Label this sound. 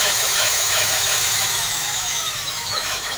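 electric drill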